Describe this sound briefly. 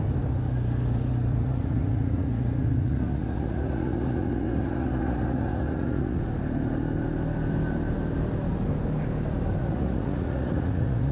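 ATV engine running at speed on a dirt trail.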